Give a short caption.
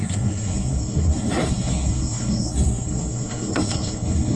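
Crickets or other night insects chirring steadily in high tones, with a low rumble underneath. A few short, sharp clicks and taps stand out, from hands working a small fish on a boat's hull as it is gutted.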